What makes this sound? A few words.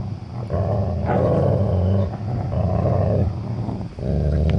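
dog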